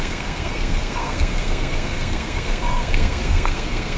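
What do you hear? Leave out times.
Underwater ambience heard through the camera's housing: a steady hiss with scattered faint clicks and crackles over a low rumble, and a few short faint beeps.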